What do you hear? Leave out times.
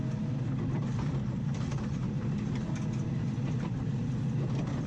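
Steady, loud rumble from under a moving diesel railcar: the wheels running on the rails together with the running gear, with irregular sharp clicks and knocks from the track.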